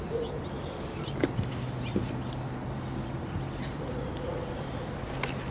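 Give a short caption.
Back-yard outdoor ambience: a steady noise bed with a faint low hum, short high bird chirps, and scattered sharp taps and ticks.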